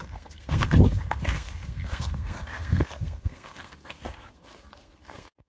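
Footsteps on a rocky, gravelly hiking trail, a scatter of short crunches and knocks with some low rumble, growing fainter and dying away near the end.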